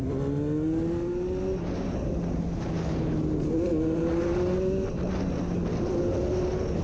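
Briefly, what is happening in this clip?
Yamaha FZ6's 600cc inline-four engine on the move.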